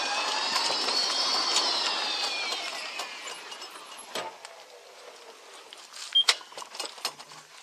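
Electric golf cart running, its motor whine rising a little and then falling away over a few seconds as the cart slows, followed by light clicks and rattles.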